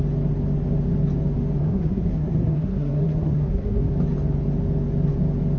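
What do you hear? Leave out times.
Steady machine hum made of several low tones that hold without change.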